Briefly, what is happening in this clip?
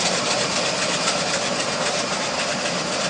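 Fowler steam road locomotive working hard up a steep hill.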